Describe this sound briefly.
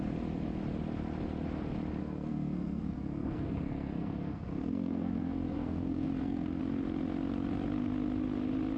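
Motorcycle engine running under way, its note holding steady for long stretches and dipping briefly several times as the throttle is eased and picked up again.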